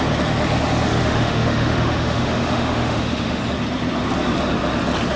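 Lorry engine running steadily, a low even hum heard from inside the cab.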